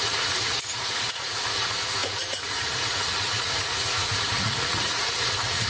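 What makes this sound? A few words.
frying food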